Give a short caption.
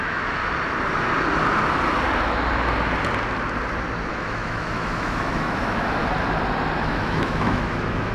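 Jet engine noise from a departing Boeing 747-400F freighter.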